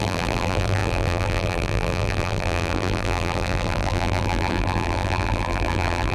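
BMW M5 F10's twin-turbo V8 idling steadily through an Akrapovic exhaust, with a deep, even rumble and no revs.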